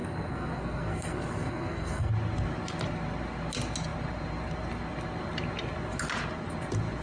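A laptop being handled on a desk: a few soft knocks and clicks as it is moved and turned, the loudest a low thump about one and a half seconds in, over a steady low hum.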